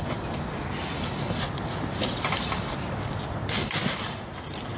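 Aluminium extension ladder clanking and rattling as it is raised upright and set against a wall, with a quick cluster of metallic clicks about four seconds in and a single click near the end, over a steady low rumble.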